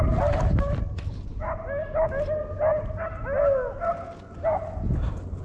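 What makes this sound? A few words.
beagle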